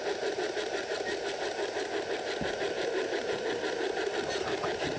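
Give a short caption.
P-SB11 spirit box sweeping through radio stations.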